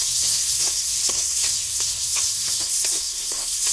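Sliced shallots and onion sizzling in hot coconut oil, stirred with a wooden spatula. The spatula scrapes the pan in short strokes about three times a second over the steady frying hiss.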